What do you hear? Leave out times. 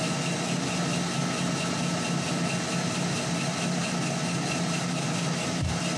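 Metal lathe running at a steady speed, its motor and gear drive giving a constant multi-tone drone, while a knurling tool rolls a pattern into a new knob.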